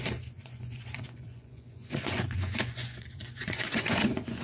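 Paper crinkling and rustling as it is handled, in several short spells with quiet gaps between.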